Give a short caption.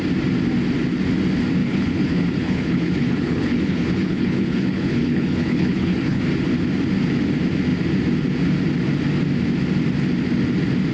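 Steady cabin noise inside a Boeing 787-8 while it taxis. Its GEnx-1B engines are at low taxi thrust, heard as an even low hum with a faint hiss above it that holds unchanged throughout.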